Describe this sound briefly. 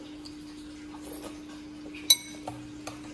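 Tableware clinking at a meal.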